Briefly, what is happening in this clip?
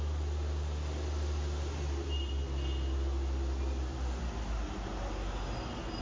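NYC subway track geometry car (TGC4) running on the rails: a continuous rumble of wheels and motors with a steady hum.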